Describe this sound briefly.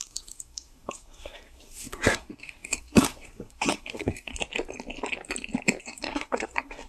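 Close-miked mouth sounds of eating ice cream cake: spoonfuls being bitten, crunched and chewed.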